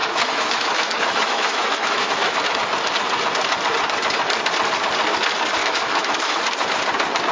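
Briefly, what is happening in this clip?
Concrete mixer running with its drum turning: a steady machine sound with a fast, even pulse.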